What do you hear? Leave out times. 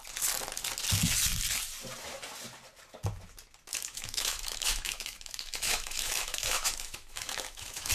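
Trading-card pack wrappers crinkling and tearing as packs are opened and handled one after another.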